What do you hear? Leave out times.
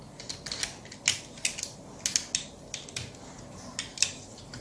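Parts of a Weijiang W8606 Thunder Leader (Optimus Prime) transforming robot figure clicking and tapping, irregularly and often, as they are carefully worked into place to form the truck's cab, over a faint steady low hum.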